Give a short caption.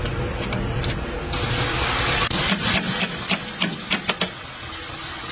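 Hammer striking a crankshaft main bearing cap on a Komatsu dozer engine block.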